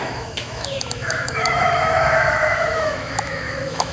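One long animal call lasting about two seconds, starting a little after the first second, with a few light ticks before it.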